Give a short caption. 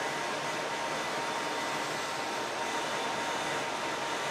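Steady machine noise.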